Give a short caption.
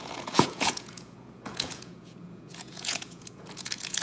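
Trading-card pack being handled.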